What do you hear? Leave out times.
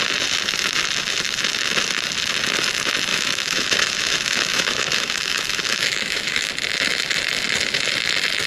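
Birch-bark and pine-resin bushcraft candle burning, crackling with a dense stream of small pops and hiss.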